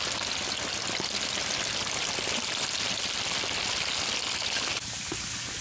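Batter-coated chicken deep-frying in hot oil in a wok: a dense, crackling sizzle that cuts off suddenly about four and a half seconds in.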